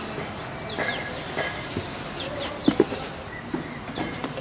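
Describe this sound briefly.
Small birds chirping in short, quick falling calls, scattered throughout.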